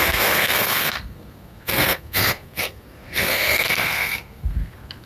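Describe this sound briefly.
Aerosol spray-paint can hissing in repeated bursts as it coats a hatchet head.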